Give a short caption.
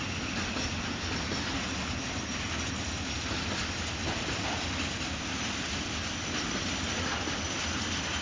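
Freight train wagons rolling steadily past, wheels knocking over rail joints.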